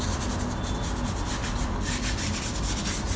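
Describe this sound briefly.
Paintbrush rubbing over canvas paper as paint is stroked on in short dark markings.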